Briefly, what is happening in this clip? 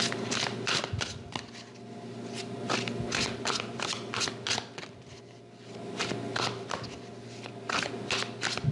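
A small deck of cards being shuffled by hand.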